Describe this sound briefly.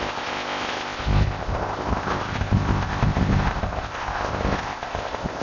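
Rain falling steadily on a shallow river and its stony bank: a dense, even hiss of drops on water.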